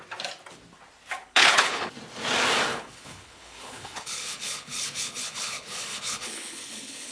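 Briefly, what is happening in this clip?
Plastic housing of a household vacuum cleaner being pried apart and handled on a wooden workbench: a string of clicks and knocks of hard plastic parts, with a few longer stretches of rubbing and scraping.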